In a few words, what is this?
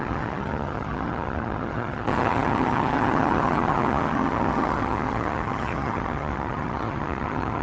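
traffic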